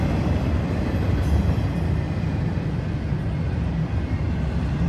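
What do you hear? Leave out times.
CSX intermodal freight cars rolling past: a steady rumble of steel wheels on rail with the clickety-clack of wheels over rail joints and a faint high steady ringing.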